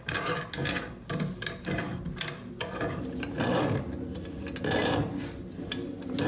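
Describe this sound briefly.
Pipe wrench tightening a brass radiator union onto a threaded steel pipe elbow: metal clicking and scraping of the wrench jaws and the threads.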